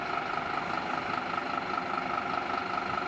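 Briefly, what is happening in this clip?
Scania fire engine idling under a steady, rapidly rippling high tone that does not change pitch.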